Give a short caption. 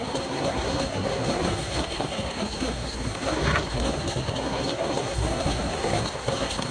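Steady rushing wind noise over a bike-mounted action camera's microphone, with road and tyre noise from a pack of racing bicycles at speed.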